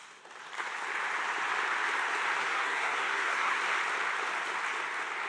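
Audience applauding: a few scattered claps at first, filling out into steady applause about half a second in and easing off near the end.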